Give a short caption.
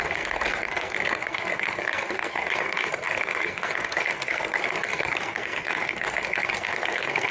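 Theatre audience applauding, dense steady clapping from many hands.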